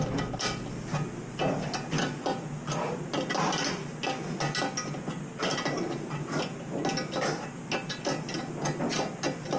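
Hand tool working a nut on the brass outlet bolts under a wall-hung urinal: a run of uneven metallic clicks and taps, the loudest about three seconds in.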